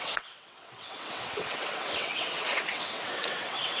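Outdoor creek-side background noise: a sharp click about a third of a second in, a brief drop to near silence, then a steady even hiss with a few faint high chirps around the middle.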